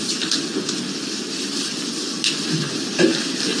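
Courtroom room tone in a pause between spoken clauses: a steady hiss with a faint low rumble, and a single sharp click about two and a half seconds in.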